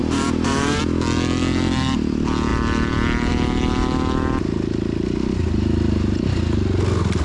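Enduro dirt bike engines on the road: the KTM EXC-R 530 carrying the camera, with a Suzuki RM250 alongside, revving up twice with the pitch climbing, then dropping to a lower, uneven note about four and a half seconds in.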